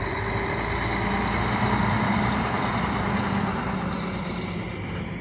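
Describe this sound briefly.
Diesel engine of a Mercedes-Benz Axor truck tractor running as it pulls a flatbed trailer loaded with a precast concrete beam slowly past.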